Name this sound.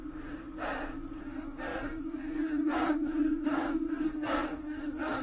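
breathing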